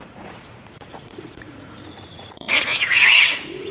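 A cat's loud, harsh hiss lasting under a second, near the end. Pigeons coo in the background.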